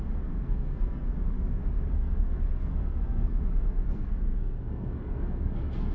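Steady low rumble of a large ferry's engines and hull vibration heard from inside the ship, with a few faint light clicks.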